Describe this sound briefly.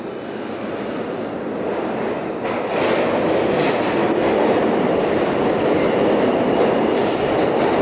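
New York City subway train pulling out of an underground station.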